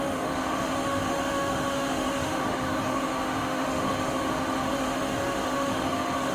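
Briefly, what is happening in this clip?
Siemens iQ300 front-loading washing machine in its spin cycle: the drum and motor run with a steady whir and a constant hum of a few held tones.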